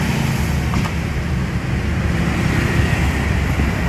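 Steady low rumble of road traffic, with a faint click about a second in.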